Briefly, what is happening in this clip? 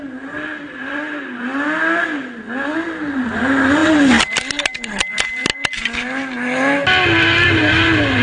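Lamborghini Gallardo's V10 engine revving up and down again and again as the car drifts with its wheels spinning.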